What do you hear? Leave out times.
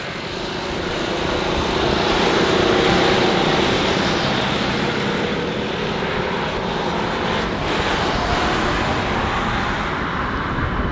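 Jet engines of an Airbus A320 at takeoff power.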